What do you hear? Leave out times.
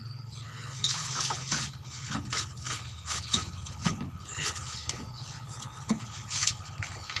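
Scattered metallic clinks and knocks as an L300 van's manual transmission is worked and pulled loose from underneath.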